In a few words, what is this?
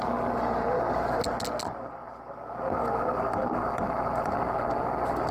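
handling noise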